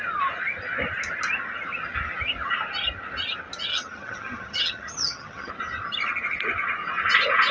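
White-rumped shama singing: a varied run of short whistled notes and chirps, with a long falling whistle near the start, over a steady background of bird sound.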